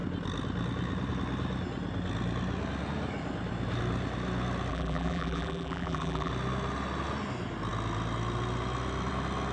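Kubota M6040SU tractor's diesel engine working under load as it hauls a loaded trailer through deep mud, with a steady note that rises a little in pitch partway through.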